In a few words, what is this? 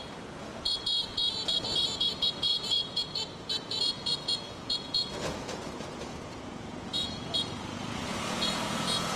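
vehicle horn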